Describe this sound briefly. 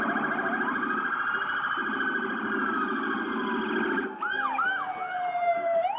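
Police car sirens sounding loudly, more than one at once.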